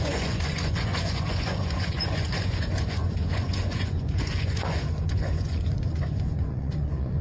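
A dog pawing and scraping at wet dirt and straw by a muddy puddle, over a steady low rumble, with one sharp click about four and a half seconds in.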